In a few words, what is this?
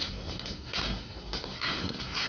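dogs eating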